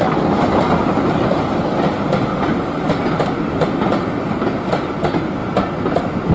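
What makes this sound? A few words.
steam train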